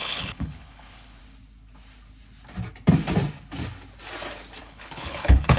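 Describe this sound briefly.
Dishes and cutlery clinking and clattering irregularly, in repeated bursts of handling.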